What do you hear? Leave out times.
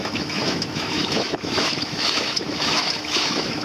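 Wind buffeting the microphone and choppy water splashing around a small sailing dinghy under way, in constant gusty rushes.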